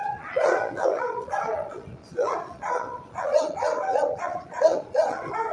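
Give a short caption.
Many dogs in a shelter kennel barking at once, short overlapping barks and yips running on without a break.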